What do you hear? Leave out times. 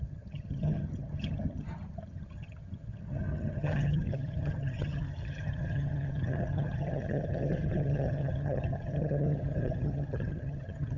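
Underwater sound picked up by a camera in the sea.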